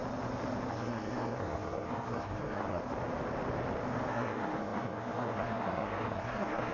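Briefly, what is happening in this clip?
An FPV aircraft's electric motors and propellers run with a steady hum, heard from on board. Wind rushes over the camera's microphone.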